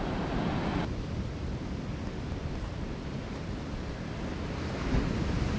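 Heavy ocean surf breaking on a rocky shore, with wind buffeting the microphone. The high hiss drops off abruptly about a second in, and the low wind rumble grows stronger near the end.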